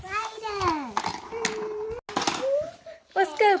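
A young child's wordless vocalizing in play: drawn-out voice sounds whose pitch slides down, holds, then rises, before a spoken word near the end.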